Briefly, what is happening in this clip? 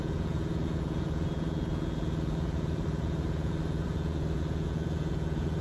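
Piper Super Cub's piston engine heard from inside the cabin in flight, a steady drone with only slight shifts in tone a couple of times.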